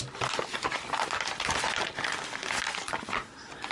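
Small plastic parts bags crinkling and crackling in irregular bursts as they are handled.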